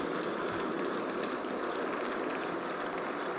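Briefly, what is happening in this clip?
OO-gauge model train, a Murphy Models 071 Class locomotive hauling a rake of empty wagons, running along the layout's track.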